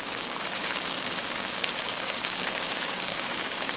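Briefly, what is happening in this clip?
Egyptian pot kebab (beef chunks in an onion sauce) simmering in a carbon steel wok, a steady soft bubbling and sizzling hiss with fine crackles.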